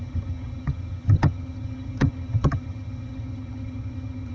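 A few scattered computer keyboard and mouse clicks, about six in the first three seconds, over a steady low electrical hum.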